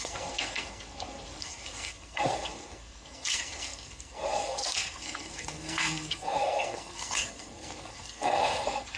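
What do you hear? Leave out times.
Footsteps wading through a shallow, muddy stream: irregular splashes and sloshes of water.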